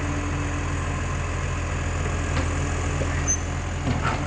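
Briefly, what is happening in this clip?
Side-loading garbage truck's engine running steadily while its hydraulic arm empties a wheelie bin, with scattered sharp clanks and knocks as the bin is gripped, tipped and set down.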